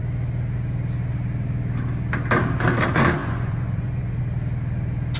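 Compressed-air motor of a brush-cleaning machine running steadily with a low hum as it spins the brush shaft. About two seconds in, a short burst of clattering knocks, then two sharp clicks near the end.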